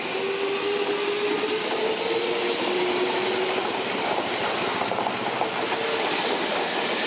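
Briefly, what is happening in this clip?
Seibu 20000-series electric train pulling away from the platform and passing close by. Its traction motor whine climbs in pitch as it speeds up, over wheel clatter on the rails.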